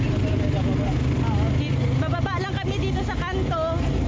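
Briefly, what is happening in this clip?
Motorcycle engine of a sidecar tricycle running steadily while under way, with road and wind noise, heard from inside the sidecar.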